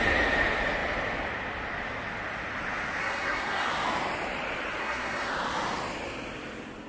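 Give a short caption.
Tokaido Shinkansen bullet trains passing at speed on the elevated viaduct.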